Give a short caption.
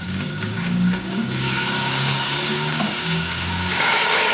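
Raw chicken pieces going into hot oil in a pot: a few light knocks of a metal fork against the pot.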